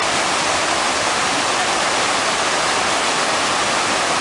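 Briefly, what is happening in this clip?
Wide, low waterfall pouring over a rock riverbed.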